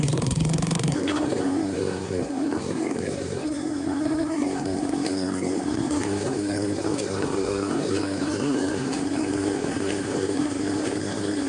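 Small motorcycle engine running at a steady speed while being ridden. Its note changes abruptly about a second in, then holds steady.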